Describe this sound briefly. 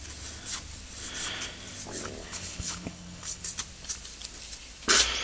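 Trading cards and a foil booster pack being handled: light rustling and small scattered clicks.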